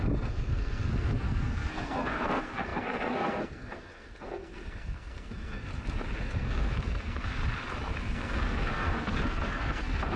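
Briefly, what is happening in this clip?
Mountain bike riding a rough dirt singletrack: wind buffeting the helmet camera's microphone over the noise of the tyres on dirt, with frequent knocks and clicks as the bike rattles over bumps.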